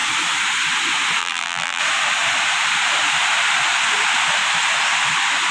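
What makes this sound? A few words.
hiss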